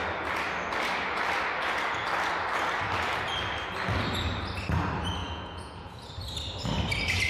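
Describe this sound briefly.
A volleyball being struck and bouncing on the court in a large sports hall, over steady crowd noise.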